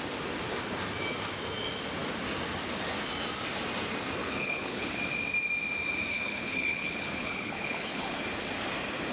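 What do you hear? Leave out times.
Double-stack intermodal freight train rolling past on a curve, wheels and cars running steadily.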